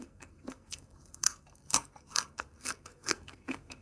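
Close-up crunchy chewing of a raw small purple eggplant, a crisp crunch about twice a second, the loudest bites about one and a half and two seconds in.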